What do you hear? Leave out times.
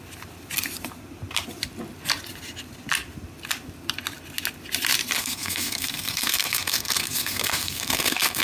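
A small paper sachet of baking powder crinkling and rustling as it is handled and shaken out over the bowl.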